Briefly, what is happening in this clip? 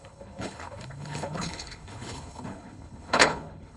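Lippert Solid Step metal RV entry steps being folded up and stowed by hand.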